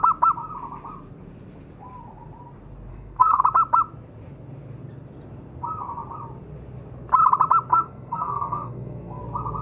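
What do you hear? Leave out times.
Zebra dove (perkutut) cooing.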